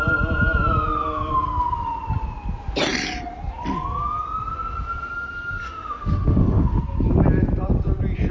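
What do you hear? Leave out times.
Emergency vehicle siren wailing.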